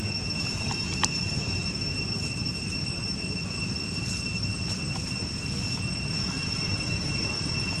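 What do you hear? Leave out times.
Insects droning: one steady, unbroken high-pitched tone with a fainter higher one above it, over a constant low rumble.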